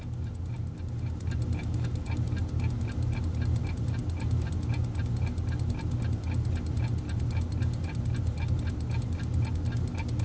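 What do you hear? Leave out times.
Clocks ticking.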